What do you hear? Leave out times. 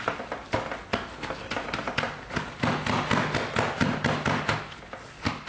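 Rubber-gloved hands patting and slapping a mound of mashed soybeans into a meju brick on a metal tray.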